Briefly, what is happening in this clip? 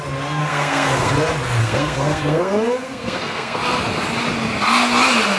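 Rally car engines revving hard, their pitch climbing and dropping again and again through gear changes. There are three separate passes one after another.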